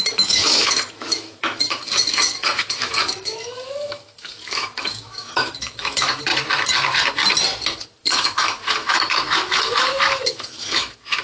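Spoon stirring flour and water in a glass bowl, clinking and scraping against the glass in quick strokes as the flour is mixed into a batter, with a few brief pauses.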